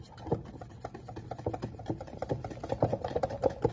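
A wire whisk beating homemade mayonnaise (egg, mustard and oil) in an enamel bowl. It makes rapid clicking strokes against the bowl's side, several a second, which grow louder about halfway through.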